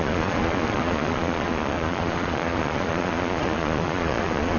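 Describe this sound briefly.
Waves washing steadily onto a freshwater lake beach, with wind rumbling on the microphone.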